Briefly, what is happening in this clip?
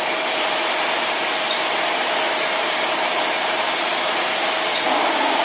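Takisawa TMM-250 twin-spindle CNC lathe running under a function test.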